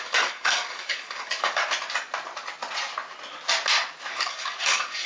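Stiff plastic CPU packaging tray being handled and prised open: a quick run of sharp plastic clicks and crackles, loudest about four seconds in.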